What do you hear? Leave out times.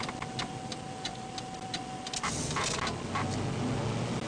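Car engine and road noise heard from inside a car driving slowly along a street, with many sharp clicks and knocks.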